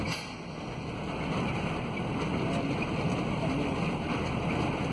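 Steady engine and road noise inside a moving vehicle, with air rushing past, and a brief clatter just after the start.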